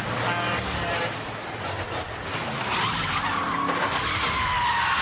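Movie soundtrack of a road scene played on the car head unit: truck and car engines running with long skidding tyre squeals.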